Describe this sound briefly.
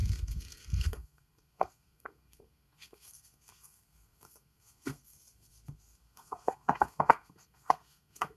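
Clear plastic packaging sleeves crinkling and paper sticker sheets rustling as they are pulled out and handled, in several irregular bursts.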